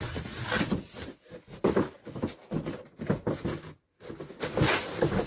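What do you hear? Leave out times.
Cardboard scraping and rustling, with a few knocks, as an inner box is pulled up out of a large cardboard carton.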